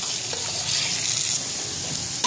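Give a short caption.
Metal spatula scraping and clinking in a wok of hot oil as fried shiitake mushrooms are scooped out, in quick repeated strokes.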